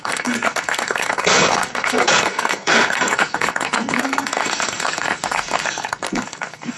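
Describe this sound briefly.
Food sizzling in a pan on the stove with a dense, steady crackle, broken by two loud clanks of cookware.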